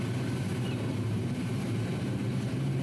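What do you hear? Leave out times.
Piston radial aircraft engines and propellers droning steadily with a constant low hum.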